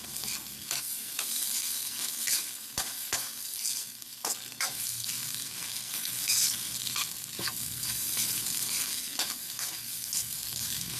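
Metal ladle scraping and clinking against a wok as fried rice with Chinese sausage is stirred and turned, with a steady sizzle of frying underneath. The clinks come irregularly, about once or twice a second, and stand out above the sizzle.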